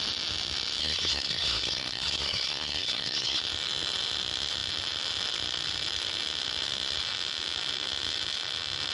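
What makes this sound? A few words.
MIG welder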